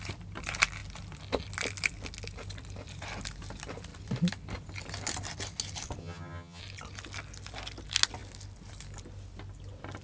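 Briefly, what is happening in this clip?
Hands tearing and pulling apart a roast suckling pig, with many small irregular crackles and clicks from the meat and skin.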